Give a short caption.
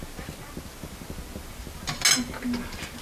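A spoon clinking against a glass mixing bowl as yogurt is spooned into a chicken marinade.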